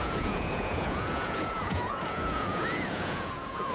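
Film soundtrack of a shark attack on a sailboat: a loud, steady rush of crashing water and splashing, with high, wavering screams rising and falling over it.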